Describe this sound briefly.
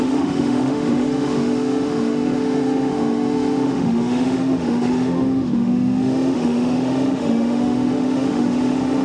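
Jeep Cherokee's engine held at high revs with a fast, pulsing wobble as it churns its tyres in deep mud. The revs drop and climb back up several times.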